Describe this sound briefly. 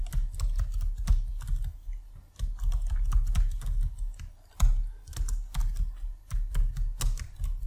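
Computer keyboard typing: quick, irregular runs of keystrokes with brief pauses between them.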